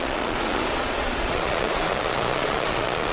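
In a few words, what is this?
weir water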